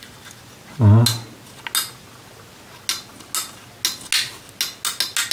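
Steel screwdriver shaft clicking against a plastic tool magnetizer as it is drawn through the magnetizing slot. There are a few single sharp clicks, then quicker clicks near the end.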